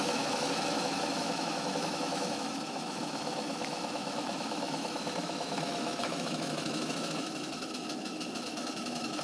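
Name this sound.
steam traction engine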